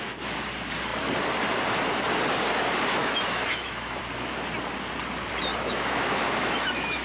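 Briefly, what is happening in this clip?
Seashore ambience.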